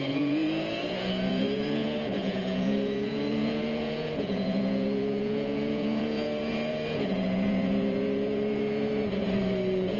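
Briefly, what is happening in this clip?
Porsche 997 GT3 RSR's flat-six racing engine heard from inside the cockpit at speed.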